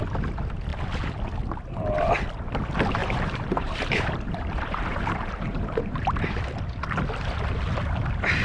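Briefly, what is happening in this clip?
Wind buffeting the microphone over water lapping and slapping against a plastic fishing kayak's hull on open sea, with scattered short clicks and splashes.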